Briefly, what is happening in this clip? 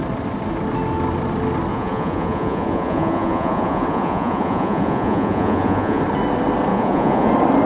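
Cars driving on a test track: steady tyre and road noise that grows gradually louder as they approach.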